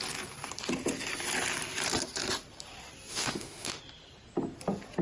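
Painter's tape being peeled off, a crackly tearing sound in several uneven pulls over the first three seconds or so, then a few faint light clicks near the end.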